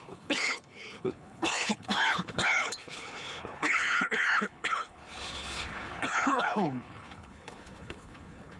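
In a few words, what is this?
coughing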